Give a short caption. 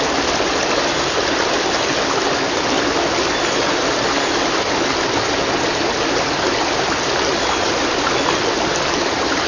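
Water cascading over a rocky waterfall into a pool: a steady, even rush of falling and flowing water that does not change.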